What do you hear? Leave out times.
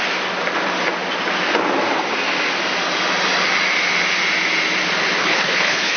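Kobelco SK350 crawler excavator with its six-cylinder Hino diesel engine running steadily under load and its hydraulics working as it swings a full bucket over a tipper truck and dumps it.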